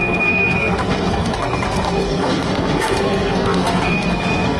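Freight train cars rolling past on jointed track, the wheels clicking irregularly over a steady low diesel locomotive drone. A thin, high steel-on-steel squeal sounds briefly near the start and again near the end.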